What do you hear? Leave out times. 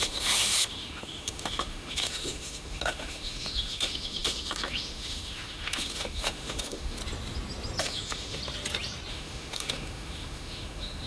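Songbirds chirping on and off.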